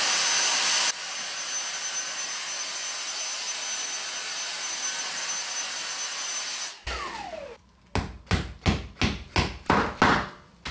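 Cordless handheld vacuum running with a steady high whine as it sucks drill dust out of holes in a brick wall; it drops in level about half a second in, then winds down with a falling pitch and stops. After a short pause a hammer strikes repeatedly, about three blows a second, tapping wall plugs into the drilled holes.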